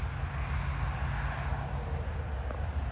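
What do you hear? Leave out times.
Outdoor field ambience: crickets trilling faintly and steadily over a continuous low rumble.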